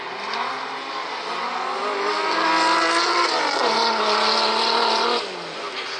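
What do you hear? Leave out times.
Several autocross cars racing on a dirt track.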